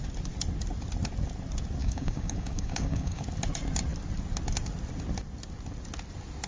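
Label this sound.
wood stove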